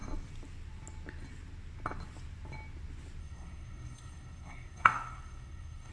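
A glass mixing bowl clinking and knocking a few times as sliced onions are mixed in it by hand. A cluster of sharp clinks comes at the start, a lighter one about two seconds in, and the loudest about five seconds in.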